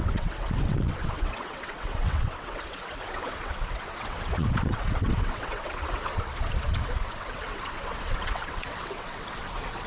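Shallow, fast-flowing creek water rippling over logs and snags, a steady rushing wash. Low rumbles swell near the start and again about four and a half seconds in.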